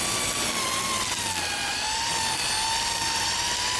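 String trimmer (weed eater) running steadily at speed, a loud whine that wavers slightly in pitch, dipping a little midway and rising again.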